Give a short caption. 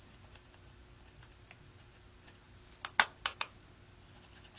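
A small metal tool scraping and chipping pressed eyeshadow out of its compact pan, in short bursts of quick scratchy strokes.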